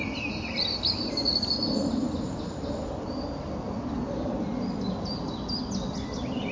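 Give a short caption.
Wild birds singing and calling: short high chirps, trills and sliding notes, over a steady low background noise.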